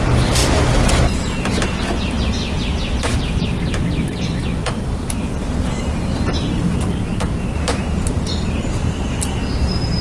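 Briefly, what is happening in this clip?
Small birds chirping in short bursts over a low steady background rumble, with a few sharp light clicks as the brake cable is fitted into the bike's combined shifter and brake lever.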